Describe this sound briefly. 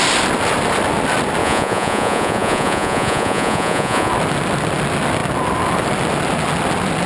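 Brushless electric motor and propeller of a Skywalker V2 foam plane.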